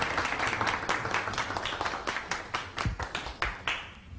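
A small group applauding: dense, irregular claps that die away about four seconds in.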